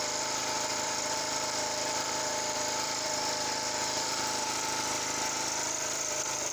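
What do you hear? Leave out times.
Portable gasoline generator's GX160-type single-cylinder four-stroke engine running at a steady speed.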